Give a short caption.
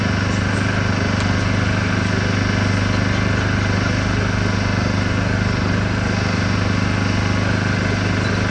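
Steady, unchanging low mechanical hum, with a faint even background hiss.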